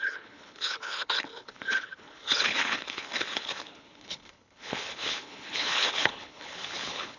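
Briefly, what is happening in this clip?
A ferrocerium rod struck with the sharpened spine of a bushcraft knife: a run of short rasping scrapes.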